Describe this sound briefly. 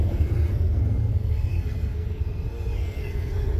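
Double-stack intermodal container well cars rolling past at speed: a steady rumble of steel wheels on the rails with rapid clattering and clicking.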